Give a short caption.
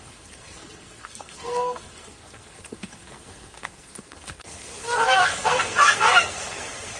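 Farm animals calling.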